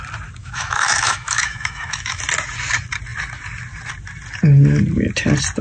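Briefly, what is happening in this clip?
Ribbon and paper rustling in the hands, in short scratchy bursts, as a crinkled ribbon is pulled through punched holes in a small paper treat box and tied.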